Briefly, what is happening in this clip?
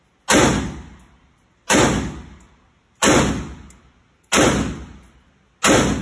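AK-pattern rifle fired in slow, single shots.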